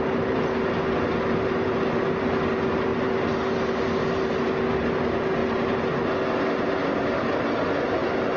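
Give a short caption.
Hobema paper-towel printing and folding machine running: a steady mechanical clatter with a constant hum.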